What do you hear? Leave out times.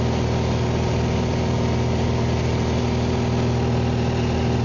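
Piper Arrow's four-cylinder engine and constant-speed propeller droning steadily, heard inside the cockpit on final approach.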